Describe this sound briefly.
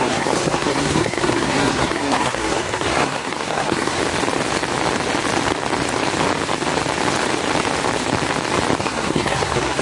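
Heavy rain falling steadily, a dense, even hiss of countless drops with no let-up.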